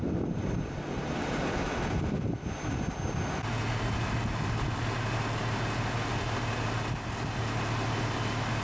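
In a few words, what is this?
helicopter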